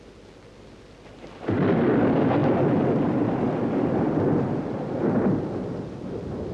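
A thunderclap breaks about one and a half seconds in and rumbles on for several seconds, swelling once more before slowly fading.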